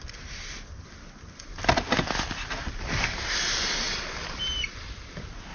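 Knife and bowl handling as a banana is sliced into a bowl of cereal: a quick cluster of clicks and knocks about one and a half seconds in, then a rustling hiss. A single short bird chirp near the end.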